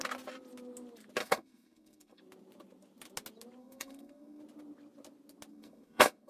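An Allen key clinks and knocks against the metal cap of a Porter-Cable finish nailer as its screws are turned back in, with two sharp knocks, about a second in and about five and a half seconds in. Behind it a pigeon coos, a low wavering call.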